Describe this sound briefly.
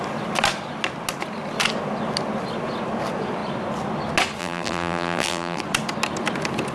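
A plastic water bottle being tossed and handled, giving sharp plastic clacks at irregular intervals.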